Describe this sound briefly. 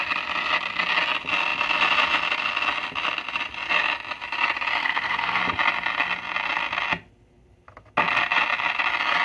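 A 1954 CBS 5-tube AM radio playing from its speaker, mostly a noisy hiss.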